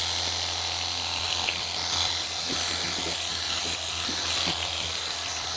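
WORX Hydroshot Nitro 56-bar cordless pressure washer running, its pump motor humming steadily under the hiss of the water jet as it sprays the side of a car.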